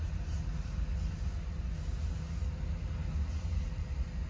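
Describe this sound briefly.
Honda Fit driving: a steady low engine and road rumble.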